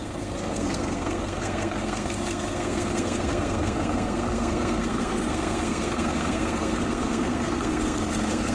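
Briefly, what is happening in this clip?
A farm tractor's engine running steadily as it creeps forward with a hay bale lifted high on its front loader.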